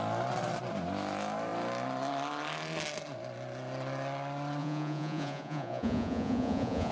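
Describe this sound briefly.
Rally cars taking a hairpin on a special stage one after another. Each engine revs hard, drops away under braking and climbs again through the gears as the car accelerates out, with some tyre squeal.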